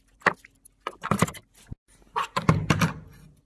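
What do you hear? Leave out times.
Irregular clicks, rattles and rubbing from hand work on bicycle drivetrain parts, including the steel cogs of a bicycle cassette clinking as they are fitted onto the rear hub.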